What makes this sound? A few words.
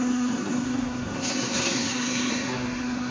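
machine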